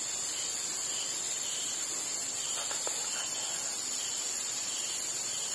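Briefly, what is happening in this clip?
Steady high-pitched chorus of insects.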